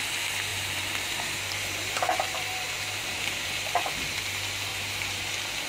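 Squid pieces frying in butter in a non-stick pan, a faint steady sizzle, with a couple of light clicks in the middle.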